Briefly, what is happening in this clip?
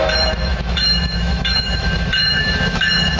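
Diesel-electric freight locomotives running light, passing close with a steady engine rumble.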